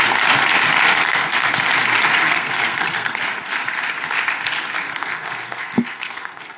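Audience applauding, loudest about a second in and then gradually dying away, with a single knock about six seconds in.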